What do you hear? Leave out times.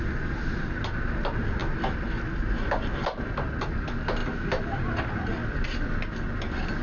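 Burger patties sizzling on a grill grate, with scattered clicks and scrapes of a spatula against the grate as they are turned, over a steady low hum.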